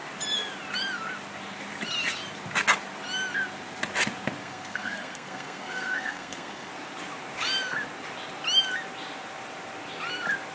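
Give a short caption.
Very young kittens mewing.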